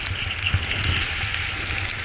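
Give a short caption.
Snowboard edge scraping and hissing over packed snow during a continuous downhill ride, with wind rumbling on the camera's microphone.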